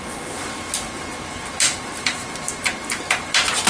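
Scattered light clicks and taps of plastic and metal laptop parts being handled as screws are taken out of the opened chassis, at uneven intervals. A louder knock comes near the end.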